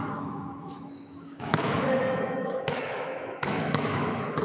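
A basketball bouncing on a wooden gym floor, about five irregular thuds from the second half onward, each echoing in the large hall. A couple of brief high squeaks, typical of sneakers on the court.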